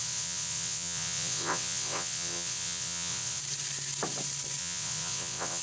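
Hamburger patties sizzling on the hot plate of a Power Smokeless Grill, with the grill's fan humming steadily underneath. A few light clicks and taps come about one and a half seconds in and again near the end.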